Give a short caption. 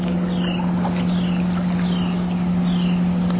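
Insects droning steadily in summer vegetation.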